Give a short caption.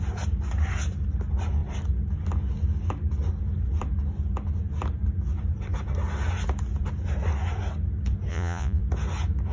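Paper being handled and rubbed on a journal page: irregular rustles and rubbing strokes, over a steady low hum.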